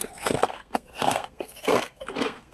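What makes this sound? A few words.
ice eating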